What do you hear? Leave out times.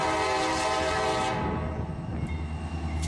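CSX freight train's lead diesel locomotive sounding its multi-chime air horn for a road grade crossing.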